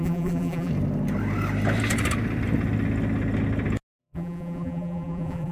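Diesel engines of a JCB 3DX backhoe loader and a tractor running steadily. From about a half to two seconds in, soil and broken brick rattle as they tip from the backhoe bucket into a steel trolley. The sound drops out for a moment about three and a half seconds in.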